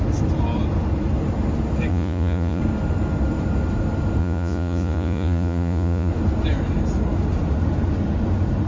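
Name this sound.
vehicle interior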